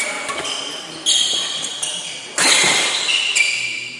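Badminton rally: a few sharp smacks of rackets on the shuttlecock and short squeaks of shoes on the court floor, echoing in a large hall. The sounds die down near the end.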